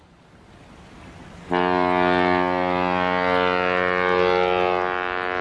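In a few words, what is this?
ship horn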